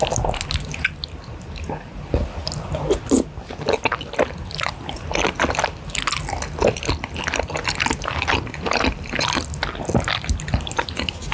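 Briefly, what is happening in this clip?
Close-miked wet chewing of spicy flat rice noodles and meatballs in saucy broth: a steady stream of small wet clicks and mouth smacks.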